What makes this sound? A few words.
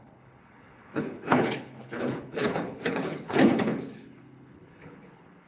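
metal clunks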